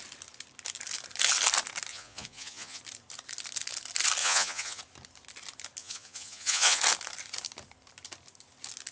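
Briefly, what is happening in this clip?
Foil trading-card packs being torn open and crinkled, one after another.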